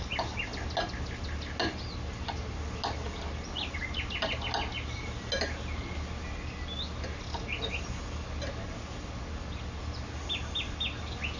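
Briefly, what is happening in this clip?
Birds chirping in short repeated trills, with a few sharp clinks of a knife and fork against a ceramic plate.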